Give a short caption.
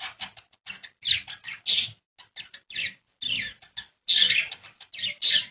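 Green origami paper crinkling and crackling as it is folded and creased by hand.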